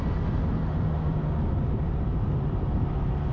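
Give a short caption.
Steady road noise of a motorcycle on the move: wind rushing over the microphone, with the engine running underneath at an even speed.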